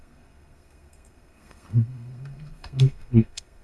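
A few faint computer mouse clicks. About two seconds in, a man gives a short low hum, then two brief throaty sounds.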